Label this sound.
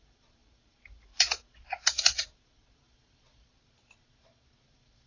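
computer keyboard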